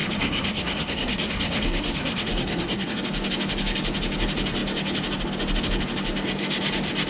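Sandpaper rubbing back and forth over putty-filled seams on a plastic model hull, in quick, even strokes about six a second.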